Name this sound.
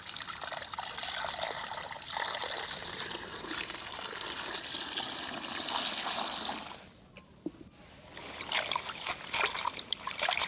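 washing vegetables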